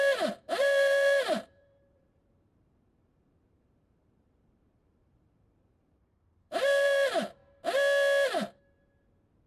Sound effects > Vehicles
1933 Austin 10 Clifton Roadster horn, recorded on a Rode iXY at a vintage car display in New Zealand